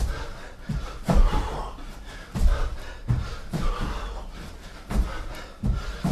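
A man doing burpees on an exercise mat: dull thuds of hands and feet landing about once a second, with hard panting breaths between.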